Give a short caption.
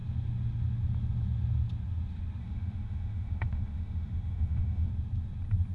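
Steady low rumble of a car driving on a paved road, heard from inside the cabin, with a few faint ticks.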